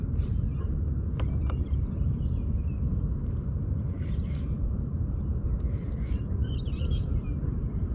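Small birds chirping and calling in short, scattered phrases over a steady low background rumble, with two sharp clicks about one and a half seconds in.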